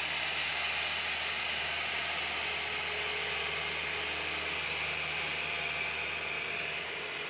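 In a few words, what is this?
road roller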